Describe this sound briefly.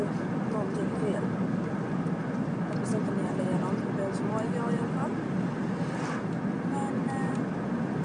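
Steady road and engine noise heard inside a moving car's cabin, with a woman's voice faintly under it.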